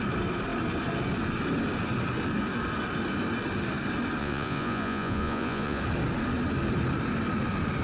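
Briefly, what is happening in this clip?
Water-balanced cliff railway car running on its track: a steady rolling rumble and hiss from the wheels on the rails and the hauling cable, with a faint steady whine over it.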